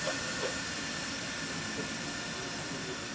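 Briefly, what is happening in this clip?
Steady mechanical hum and hiss with a faint high whine, the running of the electric robot and the workshop around it.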